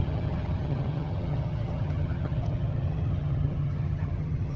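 Takeuchi TB325R mini excavator's diesel engine running steadily with a deep hum while the machine digs and slews. A faint steady whine sounds over it for a couple of seconds in the middle.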